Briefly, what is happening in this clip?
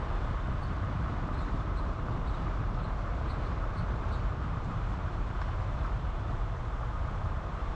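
A car being driven: steady engine and road rumble with wind noise, unbroken throughout.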